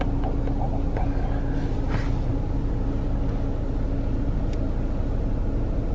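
Steady low rumble and hum of a car heard from inside the cabin, with a few faint clicks near the start and a brief soft rustle about two seconds in.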